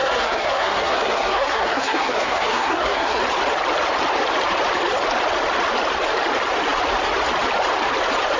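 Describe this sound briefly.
Small river flowing: a steady, unbroken rush of running water.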